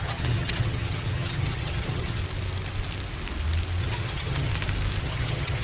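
Steady rushing hiss with a strong low rumble underneath and a few faint crackles scattered through it.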